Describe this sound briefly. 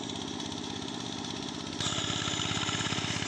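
Engine of a walk-behind two-wheel hand tractor running steadily under load as it drags a levelling board through flooded rice paddy mud.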